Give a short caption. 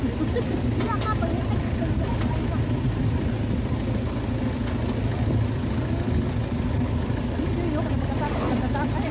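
Motor scooter engine running steadily at low speed on a dirt road.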